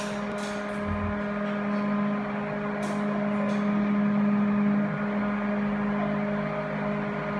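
KDK exhaust fan running with a steady electric motor hum, with a few light clicks and knocks as the fan is worked on.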